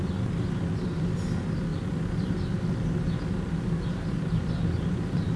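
Steady low hum of background noise, even in level throughout.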